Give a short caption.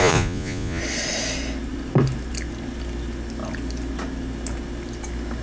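Instant ramen noodles being slurped.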